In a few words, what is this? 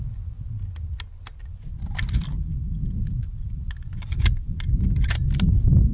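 rifle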